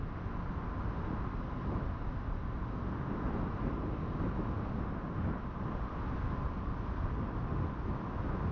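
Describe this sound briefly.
Wind buffeting the microphone of a camera mounted on the roof of a moving car, over the steady rumble of the car's road and tyre noise.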